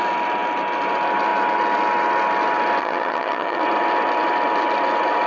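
Emergency Alert System attention signal, the steady two-tone alert of a Required Monthly Test, heard through heavy AM radio static from a Sangean alert radio's speaker.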